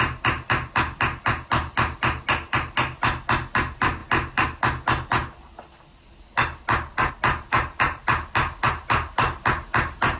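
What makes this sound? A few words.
hammer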